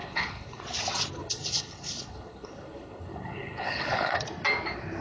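Metal clinks and knocks of a car's starter motor being fitted against the engine's bellhousing: a run of light sharp clicks, then two louder knocks about four seconds in.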